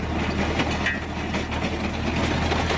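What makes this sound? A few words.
rotary harrow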